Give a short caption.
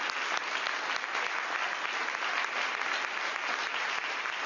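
Concert audience applauding steadily.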